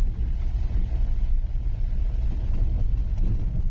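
Steady low rumble of a vehicle riding along a rough forest road, heard from on board, with uneven rises and falls in loudness.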